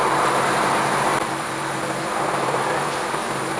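Brass Trangia spirit burner burning alcohol with an open flame: a steady rushing hiss that drops somewhat in level about one and a half seconds in.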